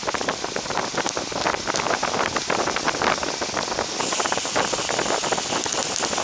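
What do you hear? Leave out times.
Road noise from a bicycle ridden at speed, picked up by a camera clamped to the handlebar: wind rushing over the microphone and tyres on asphalt, broken by frequent irregular rattles and knocks as the bike rolls over rough pavement.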